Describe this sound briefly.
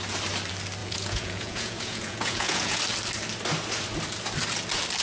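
Camera handling noise.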